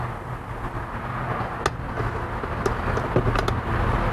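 A few sharp metallic clicks and knocks over a steady low hum: loose scrap motorcycle parts being handled. The knocks come about one and a half seconds in and again near the end.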